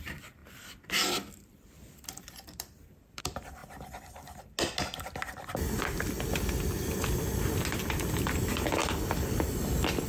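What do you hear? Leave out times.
Kitchen prep handling sounds: scattered clicks, taps and scrapes of utensils and containers.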